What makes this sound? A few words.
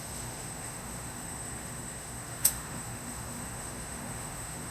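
hum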